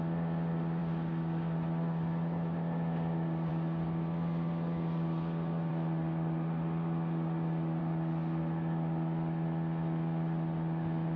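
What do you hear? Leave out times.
An engine running at a constant speed, giving one steady low tone with overtones that never changes in pitch or loudness.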